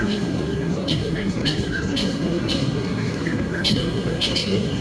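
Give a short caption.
A bird calling.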